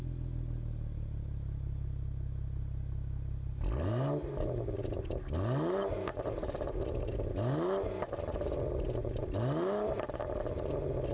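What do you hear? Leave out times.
Alpina B3 Biturbo's twin-turbo 3.0-litre straight-six, through its Akrapovic exhaust at the tailpipes, idling and being revved while standing. Four separate blips rise and fall.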